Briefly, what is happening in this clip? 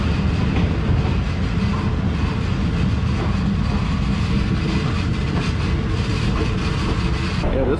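Passenger train of the State Railway of Thailand rolling along, heard from inside a carriage.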